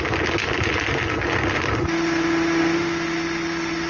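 Countertop blender running on a smoothie of frozen fruit, orange juice and protein powder. It makes a loud, rough churning for about two seconds, then abruptly settles into a smooth, steady motor hum.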